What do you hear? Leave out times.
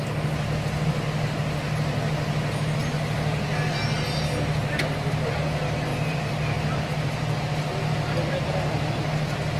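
Steady low drone of a vehicle engine running in place, unchanging throughout, with faint voices behind it.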